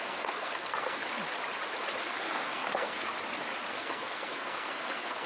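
Shallow stream rushing steadily over rocks, with a few small splashes and knocks from hands and a woven basket trap worked in the water. The sharpest splash comes about two and a half seconds in.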